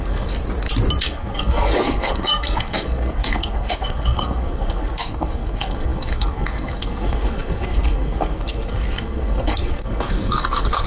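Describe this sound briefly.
A person chewing and smacking on spicy braised fish, with many small wet clicks of the lips and mouth.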